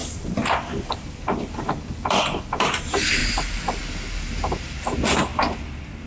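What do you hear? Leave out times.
Irregular plastic clicks, taps and knocks as a portable sink's plastic basin is handled and fitted onto its stand.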